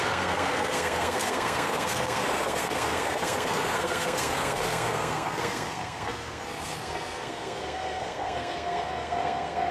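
Train passing, its wheels clicking rhythmically over rail joints, the sound dying away over the last few seconds.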